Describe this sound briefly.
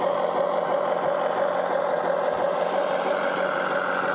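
Radio-controlled model KV-1 tank running: a steady mechanical engine-like drone and whine that shifts pitch a few times as it drives.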